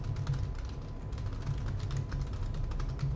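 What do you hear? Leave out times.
Typing on a computer keyboard: faint, irregular key clicks over a low steady hum.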